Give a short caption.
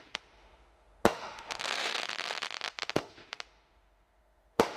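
World Class Fireworks 'Loyal to None' 500-gram firework cake firing.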